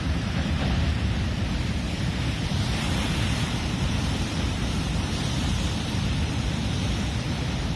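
Rough North Atlantic surf breaking and washing over shoreline rocks, with wind buffeting the microphone. The hiss of the surf swells for a few seconds starting about two and a half seconds in.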